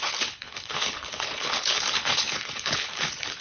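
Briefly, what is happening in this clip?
Packaging crinkling and rustling as craft-kit pieces are handled and pulled out of an opened activity pack, starting after a brief pause and running on as a dense crackle.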